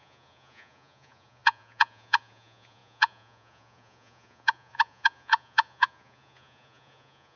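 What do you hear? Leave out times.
Wild turkey clucks: short, sharp single notes.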